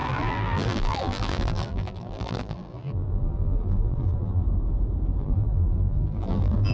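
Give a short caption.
Cars on the road heard from inside through dashcams: dense, steady road and engine noise, with stretches of skidding tyre noise, broken by cuts between clips.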